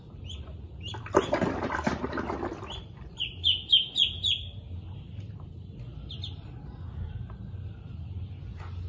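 Ducklings peeping in a plastic tub of water, with a splash of water and flapping lasting about a second and a half, then a quick run of five loud, short, falling peeps.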